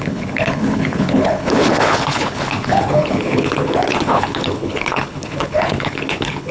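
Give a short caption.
A group of cats crunching dry kibble from a shared bowl: a dense, irregular patter of small crunches and clicks.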